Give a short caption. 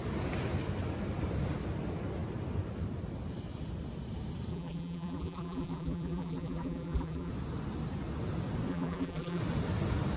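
Ocean surf washing in over shoreline rocks.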